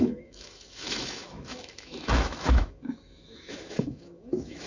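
Plastic packaging crinkling and cardboard rustling as parts are lifted out of a box, in several short bursts, with a dull thump about halfway through and a sharp click a little later.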